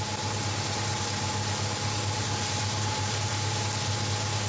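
Okra masala sizzling steadily in an aluminium karahi over a gas flame, under a constant low hum with a thin steady whine above it.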